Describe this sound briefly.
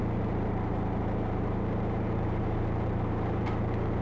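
John Deere 318 garden tractor's Onan two-cylinder air-cooled engine starting from cold after four days unused.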